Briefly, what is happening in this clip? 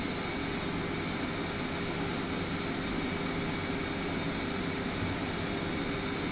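Steady background room noise: an even hiss with a faint hum, with no speech and no distinct events.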